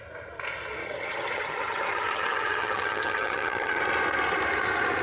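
Applause from a large audience, starting about half a second in and swelling steadily louder.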